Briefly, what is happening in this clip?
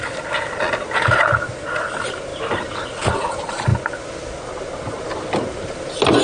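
Electric RC rock crawler (Traxxas TRX-4) crawling over rocks.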